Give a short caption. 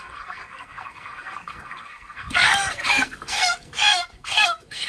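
Flock of white broiler chickens chattering softly.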